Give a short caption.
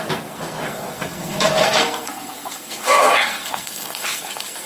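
Heavy cast iron oval roaster being lifted out of the oven and set down: clunks and knocks of the iron against metal.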